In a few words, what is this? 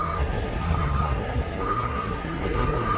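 reversing alarm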